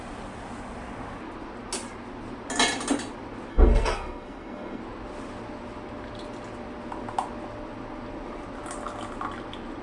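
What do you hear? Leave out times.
Metal kitchenware clinking and knocking, a steel tumbler and aluminium pot being handled: a few sharp clicks.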